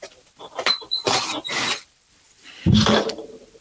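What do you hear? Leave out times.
Cardboard shipping box being handled and opened.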